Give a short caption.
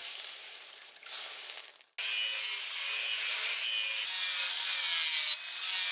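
Leaf-spring steel cleaver blade being ground and sanded in a series of short bursts cut one after another, ending in a longer steady stretch of grinding as sparks fly off the edge.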